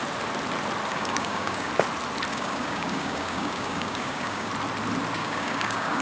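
Steady even hiss of outdoor ambience, with a few faint ticks and a short click about two seconds in.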